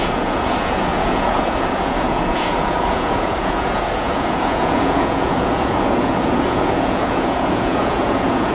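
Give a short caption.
Interior running noise of an Osaka Metro 400 series electric train car at steady speed: an even rumble of wheels on rail.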